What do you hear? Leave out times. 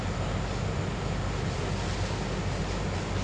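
Steady hiss with a low hum underneath, the background noise of an old lecture recording, with no distinct events.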